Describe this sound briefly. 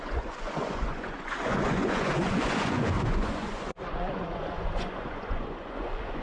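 Small waves washing on a sandy shore.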